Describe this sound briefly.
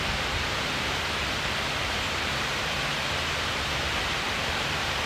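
Steady rushing noise of wall-mounted electric fans running, with a faint low hum underneath.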